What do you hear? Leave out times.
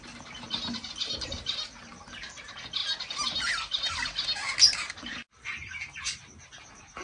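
Budgerigars chirping and chattering.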